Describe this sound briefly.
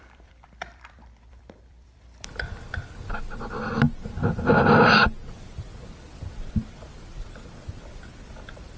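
Dog gnawing and chewing a raw lamb leg: a scatter of small clicks and crunches of teeth on meat and bone.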